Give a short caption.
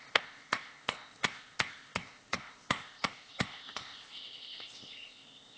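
A wooden stake being hammered into the ground: a quick double knock.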